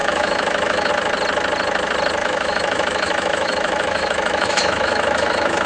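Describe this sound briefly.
Car engine idling steadily with a fast, even pulse.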